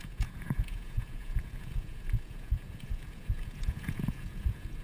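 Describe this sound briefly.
Trek Fuel EX full-suspension mountain bike rolling fast over a dirt trail: a low wind rumble on the camera's microphone with constant rattling and knocking from the bike over the bumps.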